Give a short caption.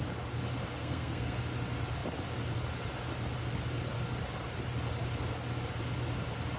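Motorboat under way at speed: its engine runs with a steady low hum under the rushing of water churned up by the hull and the wake.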